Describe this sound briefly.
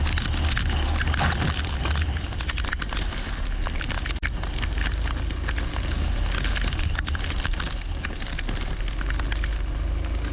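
Onboard sound of a leisure kart racing on a wet track.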